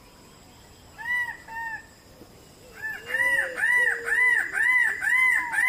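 Male king bird of paradise calling: two short arched notes, then after a pause a faster run of about seven louder arched notes, roughly two a second.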